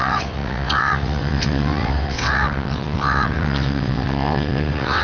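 Crows cawing repeatedly, about five caws spread through, over a low background rumble. Scattered light crackles come from dry succulent leaves being pulled off by hand.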